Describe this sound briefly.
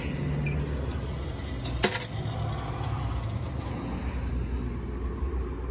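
Low steady rumble of a car.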